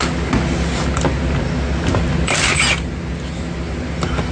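Metal clicks and knocks as cast brake calipers and a long bleeder socket are handled on a workbench, with one louder short clatter about two and a half seconds in.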